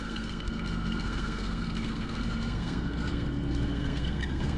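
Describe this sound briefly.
City bus riding along, heard from inside: a steady low rumble with a drive whine that slowly rises and falls in pitch as the bus speeds up and slows.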